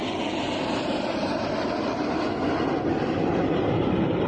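Jet engines of a formation of KAI T-50B aerobatic jets flying past, a steady rushing jet noise that swells slightly toward the end.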